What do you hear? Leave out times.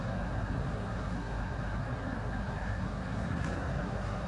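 Volvo crawler excavator's diesel engine running steadily while it works, with a low hum that comes and goes and a few short clinks of debris.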